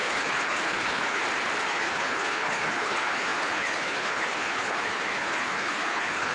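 Crowd applauding steadily after a point is won, the clapping easing off slightly toward the end.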